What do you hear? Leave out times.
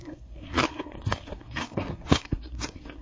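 Close-miked chewing of crunchy green onion kimchi and black bean noodles.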